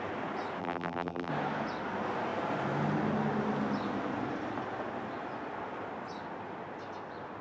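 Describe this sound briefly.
Street traffic.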